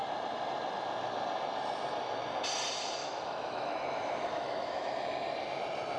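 Scale RC Mercedes-Benz Actros truck's sound module playing a heavy diesel engine running steadily, with a short burst of hiss about three seconds in.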